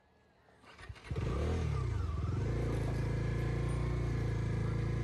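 Bajaj Dominar 250's single-cylinder engine starting about a second in: it catches with a brief flare of revs that falls away, then settles into a steady idle.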